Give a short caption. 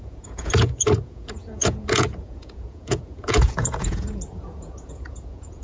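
A nuthatch landing and pecking on a wooden bird feeder heaped with bread.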